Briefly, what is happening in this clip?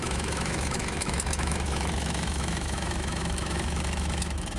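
Fournier RF 5 motor glider's engine running at low power while the aircraft taxis, heard from inside the closed cockpit, its pitch shifting a little now and then.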